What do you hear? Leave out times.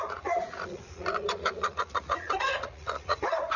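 A hen clucking and fussing as she is disturbed on her nest in a plastic crate.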